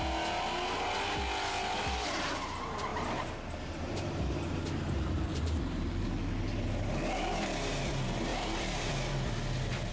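V8 drag cars at the start line: an engine revs high through a smoky burnout with tyre noise, its pitch rising and falling. After a change in the sound around three seconds, another V8 revs up and down a few times near the end.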